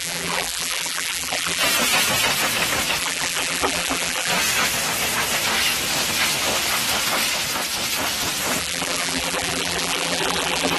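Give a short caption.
High-pressure water jet from a pressure-washer lance spraying against a truck's chassis, wheels and fuel tank: a steady, dense hiss that shifts a little as the jet moves over different surfaces.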